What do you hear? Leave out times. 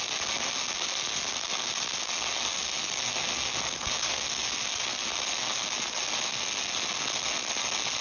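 MIG welding arc running a bead with the shielding gas on: a steady crackling sizzle.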